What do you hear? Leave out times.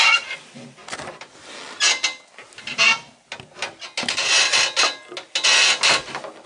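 Loud rasping, scraping noise of something rubbing against wood.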